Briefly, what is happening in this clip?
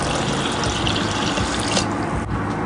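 Warm water poured from a glass into a stainless steel pot of dry mixed lentils, splashing onto them. Two pours.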